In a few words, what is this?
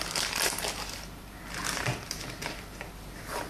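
packaging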